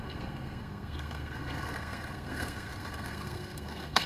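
Skateboard wheels rolling on asphalt with a steady low rumble. Near the end comes one sharp crack of the board's tail popping off the ground, then a loud wooden slap of the board hitting the pavement.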